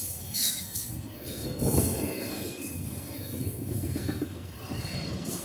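A Norfolk Southern double-stack intermodal freight train passing close at speed. The cars and wheels give a steady rolling rumble and rattle, with spells of high-pitched wheel hiss and squeal near the start, and a louder knock about two seconds in.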